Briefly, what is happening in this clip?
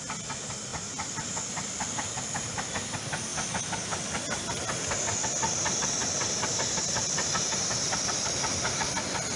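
Miniature live-steam locomotive hissing steam.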